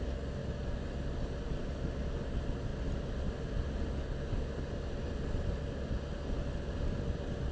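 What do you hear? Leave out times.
A 2015 Can-Am Spyder RT three-wheeled motorcycle's three-cylinder engine runs with a steady low hum at cruising speed. Wind noise on the helmet-mounted microphone sits over it throughout.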